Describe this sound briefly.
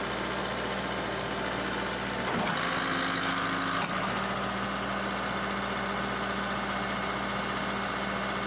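Case 580C backhoe-loader's diesel engine running.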